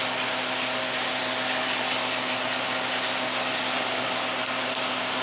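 Steady hum and hiss of background room noise, with two faint ticks about four and a half seconds in.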